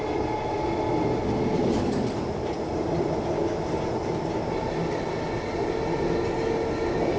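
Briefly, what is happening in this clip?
London Underground 1972 Stock train running between stations, its traction motors whining steadily in several tones that climb slowly in pitch as it gathers speed.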